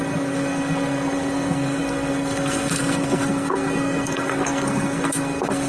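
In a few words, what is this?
paper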